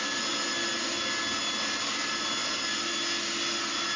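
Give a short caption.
Handheld hair dryer running steadily: an even rush of blown air with a constant motor whine.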